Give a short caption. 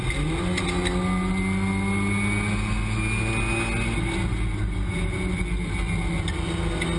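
Race car's engine heard from inside the cockpit at racing speed, its pitch sinking as the car slows for a corner.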